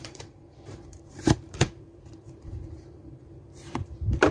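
A stack of Pokémon trading cards flipped through by hand, one card at a time: a few short card snaps and slides, with soft rustling between them.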